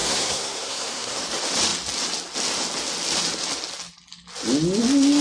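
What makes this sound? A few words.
plastic bag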